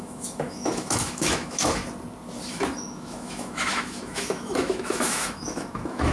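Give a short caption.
Irregular clicks, taps and knocks of hard plastic as a Nescafé Dolce Gusto Genio S capsule coffee machine and its clear water tank are handled and fitted in place, over a steady low hum.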